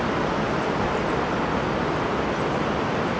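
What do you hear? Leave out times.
Steady rush of a shallow, fast mountain river running over a stony bed: an even, unbroken roar of water.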